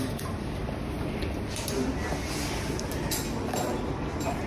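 Hair-cutting scissors snipping through a section of hair held over a comb: a few separate, crisp snips with pauses between them.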